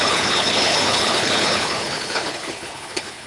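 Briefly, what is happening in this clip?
A large vehicle passing close by.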